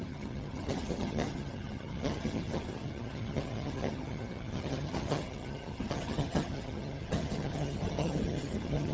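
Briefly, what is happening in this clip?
Electric model passenger train running on sectional track: the wheels clatter over the rail joints in irregular clicks over a steady low rumble.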